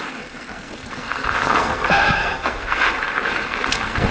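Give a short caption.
Mountain bike riding down a loose gravel trail: tyre crunch and rattle over the surface, with wind buffeting the microphone.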